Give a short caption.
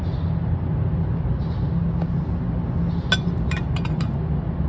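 A metal spoon clinks against a ceramic plate.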